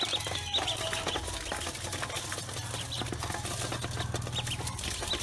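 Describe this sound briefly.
A brood of domestic ducklings peeping in short high calls, with many small taps and scratches of bills and feet on the metal basin as they feed and scramble.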